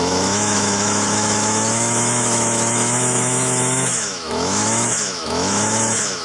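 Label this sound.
string trimmer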